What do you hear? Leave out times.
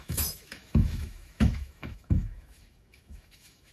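Scattered handling sounds of someone moving about and picking up hand tools: a run of dull knocks, a quiet pause.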